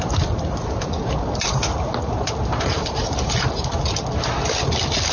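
Campfire crackling faintly: a few sharp, irregular pops and clicks over a quiet background.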